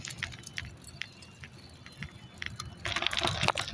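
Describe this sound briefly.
Small metal pieces jingling with a walker's steps, as a dense run of light clicks.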